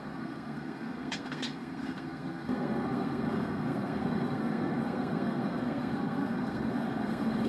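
Gas forge burner running steadily, louder from about three seconds in, with two sharp metallic clicks just over a second in.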